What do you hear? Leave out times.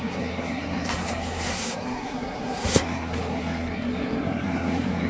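Graphics-card cooling fan with several blades clipped off to balance two broken ones, running with a steady, quiet hum and no more shaking from imbalance.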